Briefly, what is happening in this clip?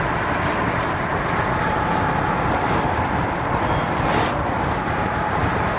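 Steady driving noise inside the cabin of a 2014 Ford Econoline E-250 van cruising on a highway.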